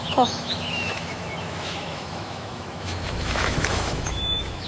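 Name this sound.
bird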